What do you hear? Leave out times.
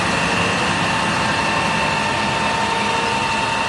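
Isuzu FVZ water tanker truck's diesel engine running steadily while its roof water cannon sprays, an even rushing noise with a steady high whine over it.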